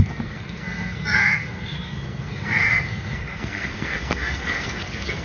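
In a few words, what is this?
animal calls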